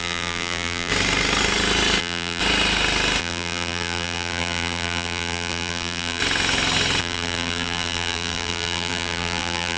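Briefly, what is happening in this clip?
Walk-behind concrete floor saw running steadily, its engine loud under load as the blade cuts through the pavement.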